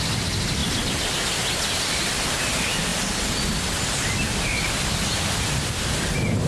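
Heavy rain falling steadily on trees: a dense, even hiss over a deep low rumble.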